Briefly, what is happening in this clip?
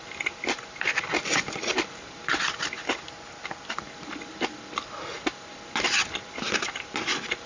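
Wooden disposable chopsticks tapping and scraping on a plastic bento tray while the last rice grains and pickles are picked up, with chewing in between. Irregular small clicks throughout.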